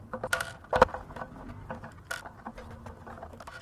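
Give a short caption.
Scattered small clicks and taps as a screwdriver backs screws out of the plastic gearbox housing of a robot vacuum's main-brush unit and the tool, screws and plastic parts are set down on a wooden tabletop.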